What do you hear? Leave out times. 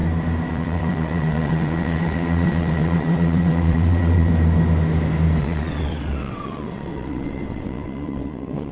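Class 158 diesel multiple unit pulling away from the platform.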